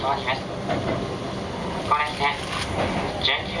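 Keihan train running into a station at slowing speed, its rumbling running noise heard from the cab, with the conductor's onboard announcement starting over it.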